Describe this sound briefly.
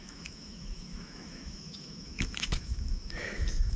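Small handling noises as a small fish is held and unhooked by hand, with a few sharp clicks.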